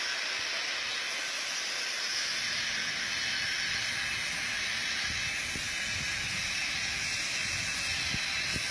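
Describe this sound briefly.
Steady, loud rushing hiss of grain pouring out of a collapsed steel grain bin, with a few faint low thuds underneath.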